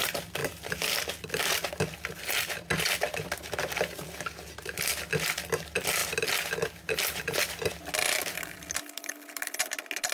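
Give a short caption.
Crumbly 'tofu dreg' slime pressed, kneaded and scraped by hand, giving many sharp crackles and crunches.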